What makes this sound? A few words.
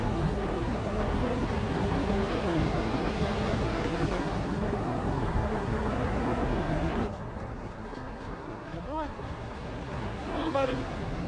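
surf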